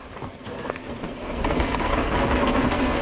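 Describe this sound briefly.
Mountain bike clattering and rattling down a steep, rocky downhill trail.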